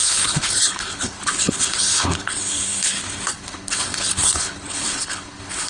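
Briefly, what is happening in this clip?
A5 copy paper being folded by hand as a paper airplane's wings are folded out and creased. The sound is uneven rustling and crinkling, with short sharp clicks as the folds are pressed flat.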